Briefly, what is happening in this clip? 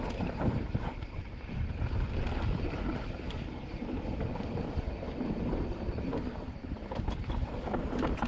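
Mountain bike descending a dirt singletrack at speed: a continuous rush of tyres on dirt and the bike rattling over bumps, mixed with wind buffeting the microphone.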